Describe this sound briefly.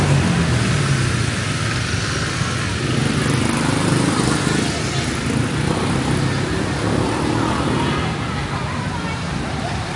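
City street traffic: a steady engine rumble.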